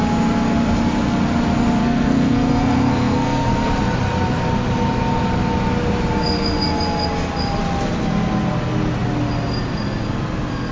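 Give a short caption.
A Detroit Diesel 6V92TA two-stroke V6 in a 1992 TMC RTS transit bus, heard from inside the bus while riding: the engine pulls with its pitch slowly rising.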